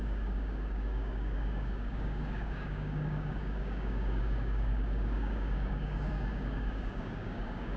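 Steady low rumble and hum of trains standing at the platforms under a station's train shed, with a few faint held tones in the hum.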